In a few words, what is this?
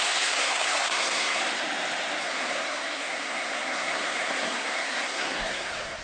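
water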